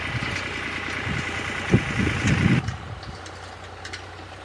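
Tractor engine running as it pulls a manure spreader across the field, with irregular low rumbles over a steady drone. A bit over two and a half seconds in, the sound drops suddenly to a quieter, steady hum.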